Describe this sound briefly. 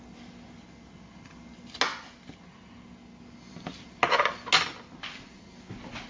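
A metal spoon scraping and tapping on avocado and a plastic cutting board as the flesh is scooped from the peel, over a steady low hum.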